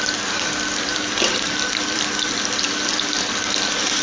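Sliced onion, garlic and parsnip frying gently in oil in a pan: a faint, steady sizzle with scattered small crackles.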